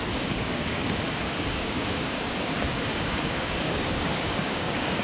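Steady rush of ocean surf, with wind rumbling on the microphone.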